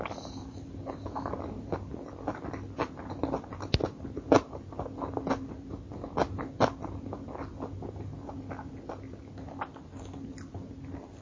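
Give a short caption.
Close-miked chewing of a mouthful of sushi: frequent soft clicks and wet mouth sounds, with a steady low hum underneath.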